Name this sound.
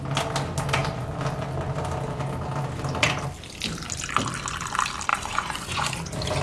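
water tap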